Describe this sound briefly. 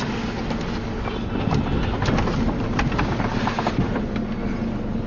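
Engine and road noise inside the cabin of a slowly moving car.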